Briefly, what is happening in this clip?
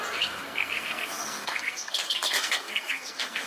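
Wild birds chirping.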